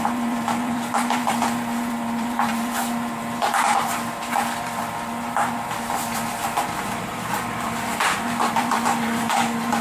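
Leather cowboy boots knocking and scuffing on a hardwood floor as the wearer steps and shifts her feet: irregular sharp taps, a quick cluster about four seconds in and several more near the end, over a steady low hum.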